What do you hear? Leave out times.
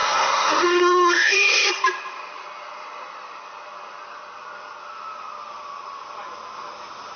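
Double Fairlie steam locomotive Merddin Emrys blowing off steam with a loud hiss.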